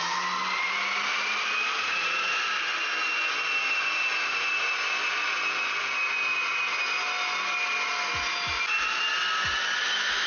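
VW Golf GTI Mk5 with a 2.0 TFSI turbo engine and Borla cat-back exhaust running on a chassis dynamometer. A high whine climbs in pitch over the first few seconds, holds, and steps up again about nine seconds in, with low thumps near the end.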